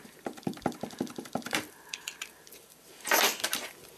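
Small ink pad of clear glue medium being dabbed quickly onto clear stamps: a run of light rapid taps, then a louder short clatter of handling at the stamping platform a little over three seconds in.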